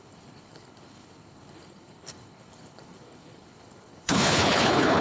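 A single shot from a PTRD-41 14.5×114 mm anti-tank rifle about four seconds in. It is a sudden loud blast, followed by a long fading boom and echo.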